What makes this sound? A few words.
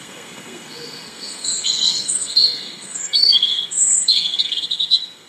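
bird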